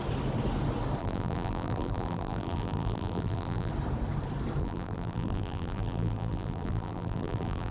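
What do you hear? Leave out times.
Inside a small car driving on a wet motorway in rain: steady road roar and hiss of tyres on water over a low engine hum, with rain on the windscreen. The hiss swells briefly a few times.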